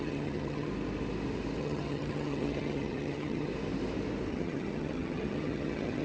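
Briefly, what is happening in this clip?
JCB backhoe loader's diesel engine running steadily while the backhoe arm digs in wet mud and water.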